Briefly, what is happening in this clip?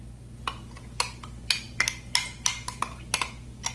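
A metal spoon clinking and scraping against a glass measuring cup as the last of the barbecue sauce is scraped out.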